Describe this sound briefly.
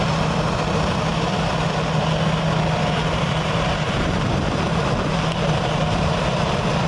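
Airbus A320 jet engines running at idle as the airliner taxis slowly: a steady, unbroken roar with a constant low hum.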